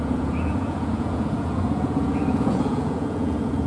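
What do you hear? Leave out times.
Steady low rumble of vehicle engines, with four short, faint bird chirps spaced through it.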